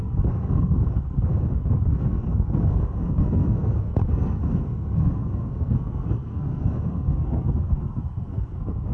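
Car driving at highway speed: a steady rumble of road and wind noise, with wind buffeting the microphone. One sharp click comes about three and a half seconds in.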